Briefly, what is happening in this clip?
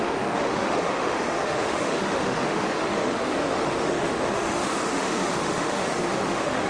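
New York City Subway R-32 cars running past a station platform: a steady, loud rumble and clatter of steel wheels on rail, with a few brief faint squeals.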